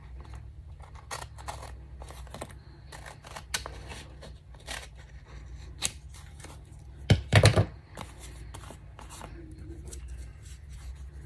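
Scissors snipping through a paper envelope in a series of short, irregular cuts, with a couple of louder knocks just before seven and a half seconds in; after that only faint paper handling.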